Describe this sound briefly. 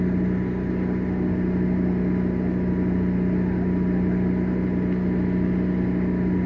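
An engine running steadily: a constant low hum that does not change.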